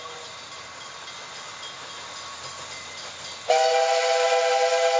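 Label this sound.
steam train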